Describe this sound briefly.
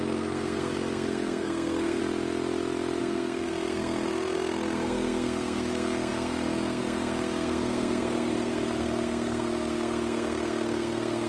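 Turbocharged Predator 212 single-cylinder engine running under load on a water brake dyno during a part-throttle pull. Its speed wavers up and down.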